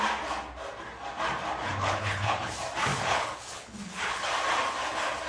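A steady run of rough rasping strokes repeating in a quick rhythm.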